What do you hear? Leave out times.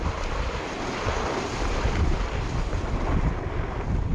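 Wind buffeting a chest-mounted GoPro's microphone at speed while a Coiler alpine snowboard carves groomed snow, its edge hissing and scraping through the turns.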